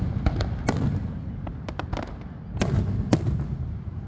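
Fireworks display: about half a dozen sharp bangs in quick, irregular succession over a steady low rumble.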